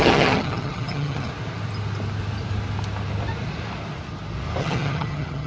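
Ford F-150 pickup rolling slowly past at low engine speed, a steady low hum, with tyres crunching over loose gravel. A gust of wind hits the microphone at the start and is the loudest sound.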